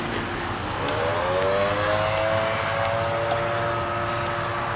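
Gasoline engine of a large-scale RC Piper J-3 Cub model airplane running in flight. Its note rises about a second in and then holds steady.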